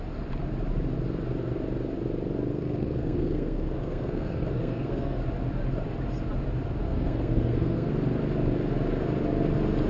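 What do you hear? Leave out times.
City street noise from a camera on a moving bicycle: steady low road and wind rumble.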